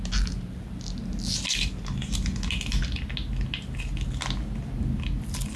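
Plastic piping bag crinkling as it is squeezed and wrung, with soft squishes of slime pressed out of its tip. Quiet, irregular crackles, the loudest a little under one and a half seconds in.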